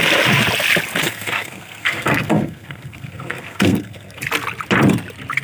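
A wet fishing net being hauled over the side into a small wooden boat: water splashing and the net rustling, with irregular knocks and thumps on the wooden hull, the loudest about four and a half seconds in.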